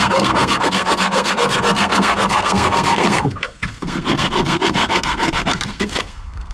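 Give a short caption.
Firewood being worked by hand: rasping sawing or scraping strokes on wood, heard in several short cut-together stretches.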